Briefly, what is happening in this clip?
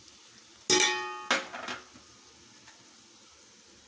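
Chopped tomato and pineapple tipped from a bowl into an aluminium pot of fried onions.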